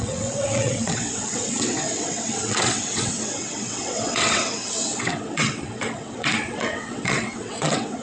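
Rolling pin working dough on a round plastic rolling board, giving a string of sharp knocks about once or twice a second, the loudest about four and a half seconds in.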